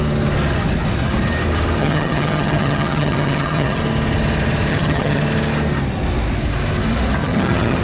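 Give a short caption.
Excavator's diesel engine running steadily at working speed.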